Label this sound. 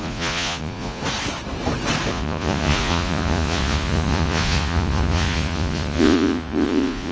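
steam locomotive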